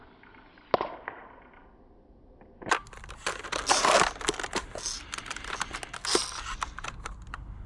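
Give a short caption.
ZWQ S100 spring-powered Nerf sniper blaster firing a foam dart.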